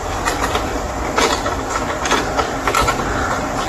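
Small metal craft trimmers snipping at thin chicken wire, giving a few faint sharp clicks, the loudest about three seconds in. The trimmers are struggling to cut through the wire.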